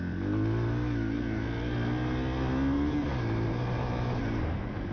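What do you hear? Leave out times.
2022 Yamaha TT-R230 dirt bike's single-cylinder four-stroke engine under way.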